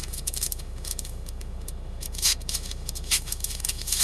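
Foil booster-pack wrapper crinkling as it is opened by hand, with a few sharp crackles in the second half. Under it runs a steady low hum, the loudest thing throughout, from the idling truck engine.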